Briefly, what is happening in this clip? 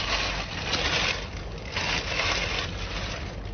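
Clear plastic bag crinkling and rustling in several bursts as it is pulled off a tripod's legs.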